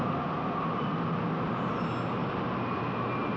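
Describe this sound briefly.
Santiago Metro NS-07 rubber-tyred train standing at the platform, its equipment giving a loud, steady hum while the doors close.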